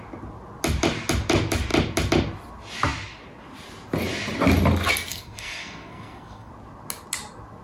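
Small tactile learning button on an RF relay receiver board pressed four times, a quick run of sharp little clicks about a second in. Then a plastic key-fob remote is picked up and handled, with a short rustle and a couple of light clicks near the end.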